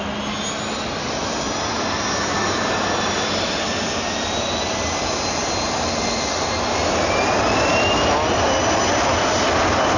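Embraer Legacy business jet's twin rear-mounted turbofans at takeoff power on the takeoff roll. The roar grows steadily louder and the whine rises in pitch as the jet accelerates down the runway.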